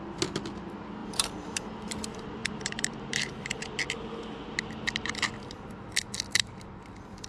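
Boiled Dungeness crab shell being cracked and picked apart: a run of sharp snaps and clicks, over a steady low hum.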